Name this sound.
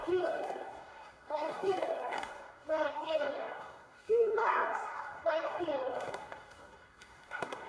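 child voice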